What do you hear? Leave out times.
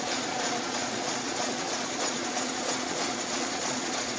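Single-piece wet wipes packing machine running.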